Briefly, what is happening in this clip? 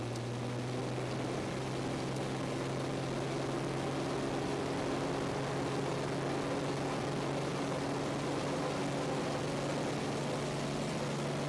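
A Cessna 206's six-cylinder piston engine and propeller, heard from inside the cabin.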